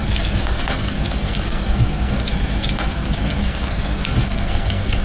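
Sliced onions, green chillies and ginger-garlic frying in hot oil: a steady sizzle with scattered small pops and crackles.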